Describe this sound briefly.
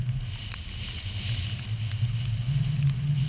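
Skis running through snow, with wind rumbling on an action camera's microphone and scattered crackles and clicks.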